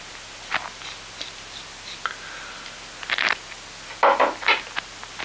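Scattered metal clicks and knocks from handling the jaws of a homemade fly-tying vise and fitting them into the vise head. A short cluster of louder knocks comes about four seconds in.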